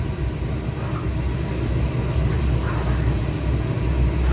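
A steady low rumble from the kitchen stove area. Faint soft sounds come about every two seconds as rolls of thin-sliced pork belly wrapped around perilla leaf and cheese are set one by one into an oiled frying pan with chopsticks.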